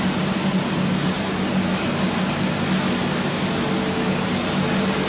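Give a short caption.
Wood pellet production line running: a steady, loud industrial din of electric motors and blowers, with a constant low hum.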